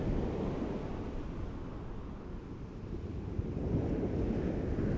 Morning Storm, Aldeburgh, Suffolk, UK - Morning Storm
A gusty morning over a receding tide on the shingle beach. This is another experiment with longer recordings.